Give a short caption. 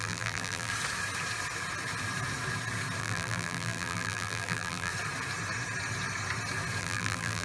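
Sink faucet running steadily, the water pouring over a puppy being rinsed in the cupped hands beneath it.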